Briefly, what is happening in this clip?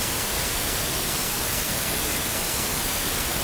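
Steady, even static hiss, bright and unchanging.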